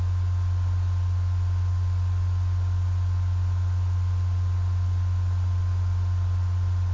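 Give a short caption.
Steady low electrical hum with a few faint, steady high-pitched tones above it, unchanging throughout.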